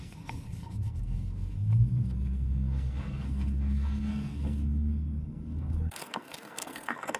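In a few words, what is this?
lug bolts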